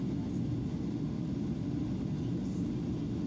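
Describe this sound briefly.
Steady, low cabin drone of a jet airliner on approach, heard from inside the cabin: engine and airflow noise with no change in level.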